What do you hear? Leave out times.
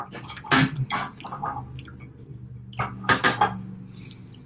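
Close-up eating sounds.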